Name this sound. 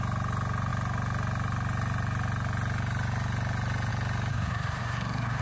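tiller engine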